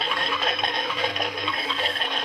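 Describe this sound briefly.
Brief handling noises.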